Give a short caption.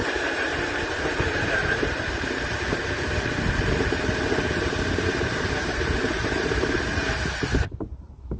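Cordless drill with a step drill bit cutting a 28 mm hole through the plastic boot side trim panel.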